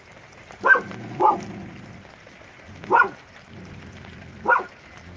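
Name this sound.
dog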